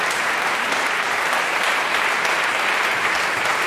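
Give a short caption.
Large concert audience applauding, a steady, unbroken sound of many hands clapping.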